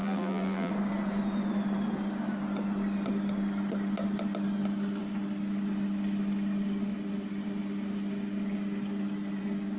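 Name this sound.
hum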